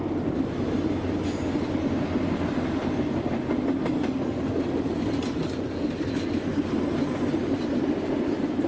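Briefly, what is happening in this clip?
Canadian Pacific Holiday Train's lit boxcars and passenger cars rolling past close by: a steady rumble of steel wheels on rail, with a few faint clicks.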